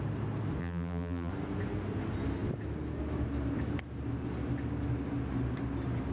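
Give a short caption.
A Ferrari's engine idling and running at low revs with a steady, even note as the car creeps along at walking pace.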